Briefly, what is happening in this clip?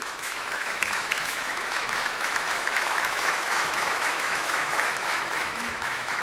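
Audience applauding.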